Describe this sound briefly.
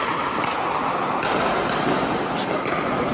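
Pickleball paddles hitting a plastic ball during a doubles rally, sharp pops at irregular intervals, in a large indoor hall with a murmur of voices behind.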